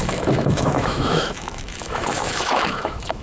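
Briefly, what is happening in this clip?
Kayak anchor chain clinking and rattling as it is hauled in by hand, in a few bunches of metal clinks.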